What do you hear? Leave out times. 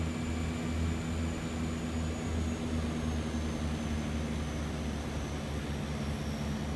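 A DHC-6-300 Twin Otter's two turboprop engines and propellers running steadily in the cockpit through the approach and landing, with a pulsing low hum.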